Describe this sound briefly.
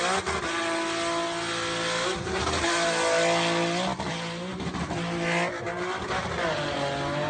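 Car engine held at high revs during a burnout, its pitch dipping and climbing back again and again while the rear tyres spin and squeal through smoky donuts.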